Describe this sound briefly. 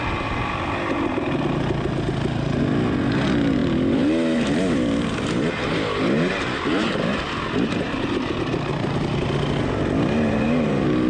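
Off-road dirt bike engine racing through a trail, revving up and dropping back again and again as the throttle is worked and gears change.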